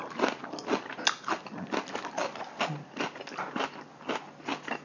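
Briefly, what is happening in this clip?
Close-up crunchy chewing of celery, many small crunches in a row.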